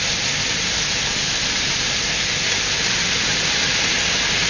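Vegetables and tempeh sizzling in a wok over high heat, a steady even hiss.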